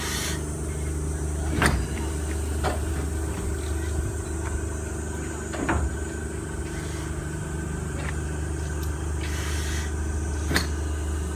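C12 tank steam locomotive being turned on a turntable: a steady low mechanical hum, with a few sharp metal clanks and two short hisses, one near the start and one about nine and a half seconds in.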